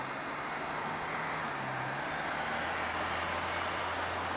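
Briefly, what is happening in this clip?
Street traffic: cars driving along a busy city street.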